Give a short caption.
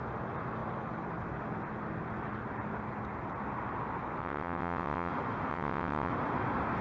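Twin-engine jet airliners taking off, their engines at takeoff power giving a steady loud roar.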